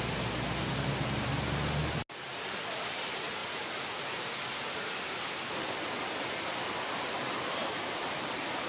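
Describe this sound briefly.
Steady rushing of a river.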